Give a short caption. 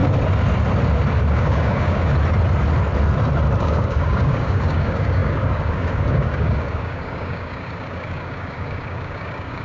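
Scania P270 plough truck's diesel engine running as the truck drives, ploughing snow.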